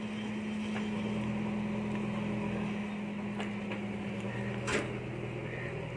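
Coupled locomotive running at a steady hum with a low held drone. One sharp knock about four and a half seconds in, from the coupling work at the buffers.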